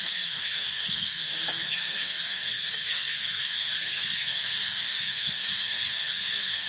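Steady high-pitched drone of an insect chorus, holding an even level throughout.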